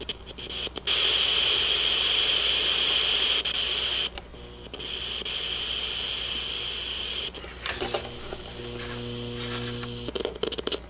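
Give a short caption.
Optical frequency counter's built-in speaker sounding the light signal it picks up.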